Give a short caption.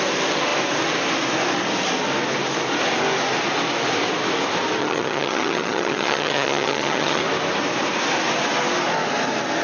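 Dirt late model race cars racing in a pack around a dirt oval, their V8 engines making a loud, steady, continuous noise.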